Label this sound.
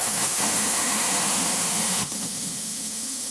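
faucet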